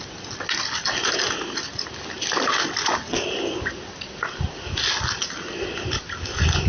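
A corgi wading in a shallow plastic paddling pool: water splashing and sloshing in several short bursts, with small clicks.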